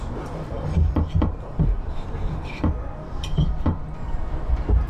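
Knife and fork clicking and scraping against a plate while cutting roast beef. About eight short sharp clinks come at irregular intervals.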